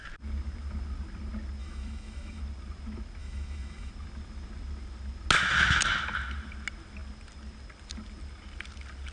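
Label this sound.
explosion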